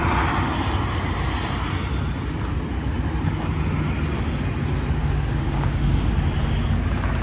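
A steady low engine drone, even throughout.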